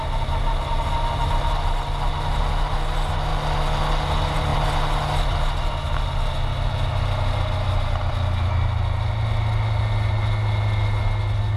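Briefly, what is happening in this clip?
Sport motorcycle engine running steadily on the move, with wind rushing over a camera mounted low on its fairing.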